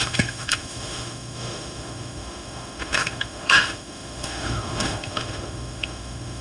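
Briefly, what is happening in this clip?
Plastic fire alarm horn and strobe units being handled, with scattered small clicks and knocks.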